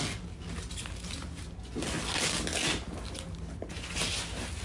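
Thin white packing wrap rustling and crinkling as it is pulled off a new handbag and pushed aside, in two main bursts: one right at the start and a longer one about two and a half seconds in.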